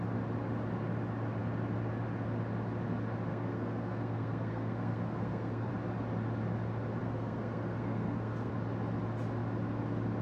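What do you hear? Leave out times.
Inside an R160 subway car running between stations: a steady rumble of wheels on rail with a constant low hum and a few steady tones, and two or three faint clicks.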